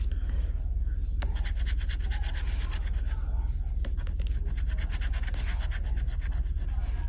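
A handheld scraper tool rubbing the scratch-off coating from a paper lottery ticket in fast, continuous strokes, with a couple of sharper clicks. A steady low hum sits underneath.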